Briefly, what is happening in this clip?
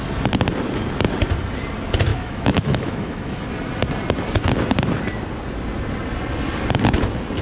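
Aerial fireworks display.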